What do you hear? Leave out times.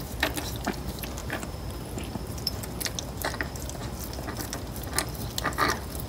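Maltese mother dog licking and cleaning her newborn puppies: faint, irregular wet clicks and smacks of her mouth and tongue.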